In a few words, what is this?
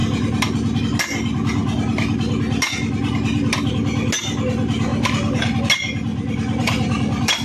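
metal tools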